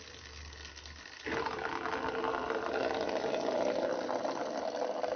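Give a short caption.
Water gushing in a strong stream from the outlet ball valve of a homemade PVC-pipe sediment filter and splashing down. The filtered water is flowing freely.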